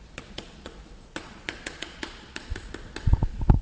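Chalk clicking and tapping on a chalkboard as a word is written: a string of short, sharp clicks. A few low thumps near the end are the loudest sounds.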